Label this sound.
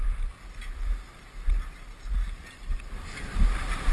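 wind noise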